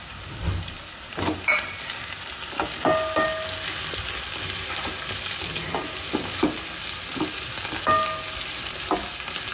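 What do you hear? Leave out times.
Sliced shallots sizzling in hot oil in a metal kadai, with a steady hiss. A metal slotted spatula scrapes and knocks against the pan as they are stirred, giving many sharp clicks and a few short squeaky scrapes.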